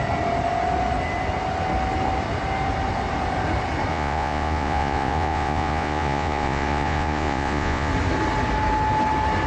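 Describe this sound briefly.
Odakyu 8000 series field-chopper-controlled electric train heard from on board while accelerating.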